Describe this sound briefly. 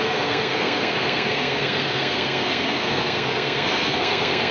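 Inside an R160A New York subway car running through a tunnel: a steady, loud rumble of wheels on rail, with a faint steady whine running underneath.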